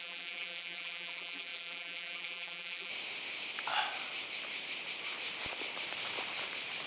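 Chorus of summer insects: a steady, high-pitched shrill buzz that takes on a fast, even pulse in the second half.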